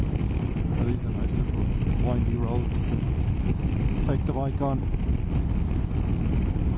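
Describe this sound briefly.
Riding noise from a BMW F800GS motorcycle on the move at steady road speed: a dense, even rush of wind on the microphone, heaviest in the low range, mixed with engine and road noise.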